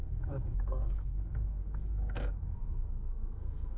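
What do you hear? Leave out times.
Low, steady rumble of a car driving, heard from inside the cabin.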